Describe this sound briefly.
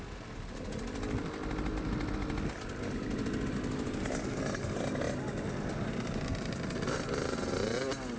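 Two-stroke motorbike engine running.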